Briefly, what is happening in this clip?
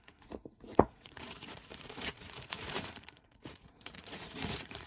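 Clear plastic bag crinkling and rustling as it is handled.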